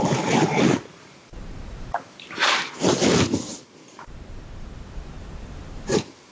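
A woman's breathy bursts of laughter: two longer bursts, about a second apart, then a couple of short sharp breaths near the end.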